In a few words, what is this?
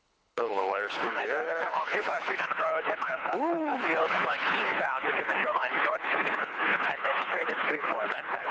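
radio voice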